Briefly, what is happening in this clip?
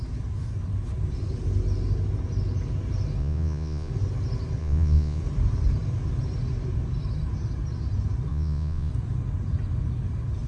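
Steady low rumble of a car driving on city streets: road and engine noise.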